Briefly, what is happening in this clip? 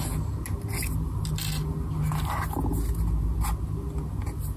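Irregular small clicks and scrapes of an axial diode's wire leads being bent and pressed in a plastic lead-bending gauge, over a steady low hum.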